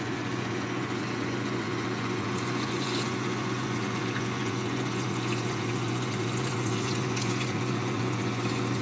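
GE Potscrubber 970 dishwasher's motor and pump running with a steady hum during the drain, pumping water out through the drain hose into a standpipe.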